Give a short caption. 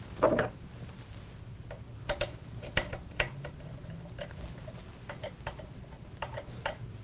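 Irregular small metallic clicks and ticks of hex screws and a screwdriver working in the holes of a fan's metal stator and motor hub, over a low steady hum.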